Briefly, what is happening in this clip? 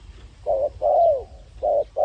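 A dove cooing.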